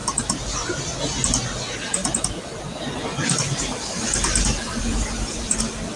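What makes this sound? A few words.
computer mouse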